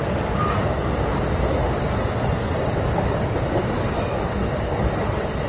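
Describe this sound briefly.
Amtrak Superliner passenger cars rolling past, steel wheels running on the rails with a steady rumble and some clicking.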